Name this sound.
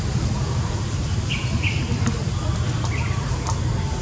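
bird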